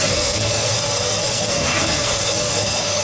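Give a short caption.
Tap water running steadily into a foam-filled stainless sink while soapy sponges are squeezed and rinsed under the stream, with a few small squishy clicks.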